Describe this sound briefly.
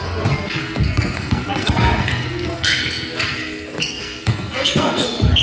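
A basketball bouncing and being dribbled on a hardwood gym floor, with repeated sharp knocks, short high squeaks and players' voices, all echoing in a large hall.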